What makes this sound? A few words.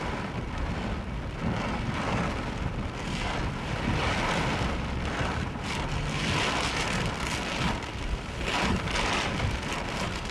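rain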